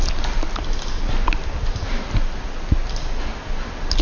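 A few faint, short computer mouse clicks at irregular intervals over low room hum.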